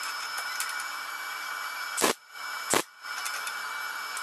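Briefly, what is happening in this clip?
MIG welder tacking a hex nut onto a steel threaded rod.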